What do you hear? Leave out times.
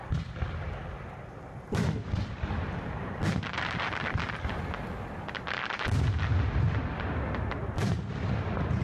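Aerial fireworks going off: a string of sharp bangs from shells bursting.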